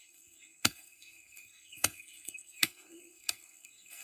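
A machete chopping at dry weeds and brush at ground level: four sharp strikes at uneven intervals.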